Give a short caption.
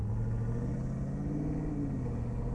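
Truck driving over a sandy track: a steady low rumble of engine and tyres with wind on the microphone and scattered knocks from bumps.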